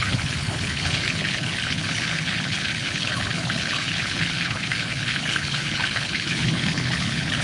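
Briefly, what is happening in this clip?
Breaded chicken wings deep-frying in soybean oil: a steady crackling sizzle of bubbling oil.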